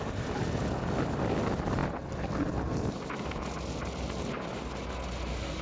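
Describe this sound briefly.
Wind rushing over the microphone of a moving vehicle, with the vehicle's engine running at road speed.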